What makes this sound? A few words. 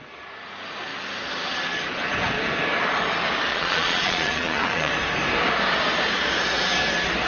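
hair dryer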